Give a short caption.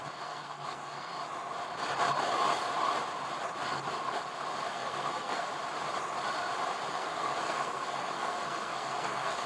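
Car driving along a highway.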